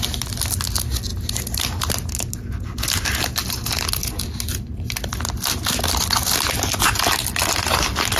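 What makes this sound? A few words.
foil wrapper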